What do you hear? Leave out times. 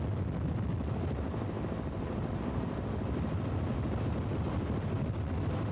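Steady drone of a helicopter's engine and rotor heard from inside the cabin, with a faint high whine throughout.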